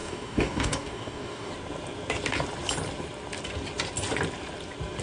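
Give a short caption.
Chicken and potato curry bubbling at a steady simmer in a pot.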